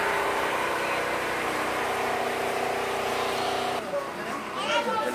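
Steady mechanical hum of a running motor or engine, holding several fixed tones, that cuts off suddenly about three and a half seconds in; people's voices chattering follow.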